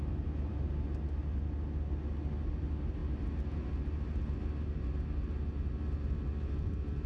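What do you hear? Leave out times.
Airbus A321 cabin noise during the climb after takeoff: a loud, steady low rumble with steady engine tones over it, heard from inside the cabin beside the wing.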